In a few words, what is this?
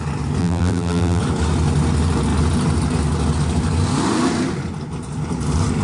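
car engine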